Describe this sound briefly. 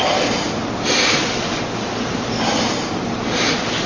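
A person breathing hard under exertion during a twisting core exercise.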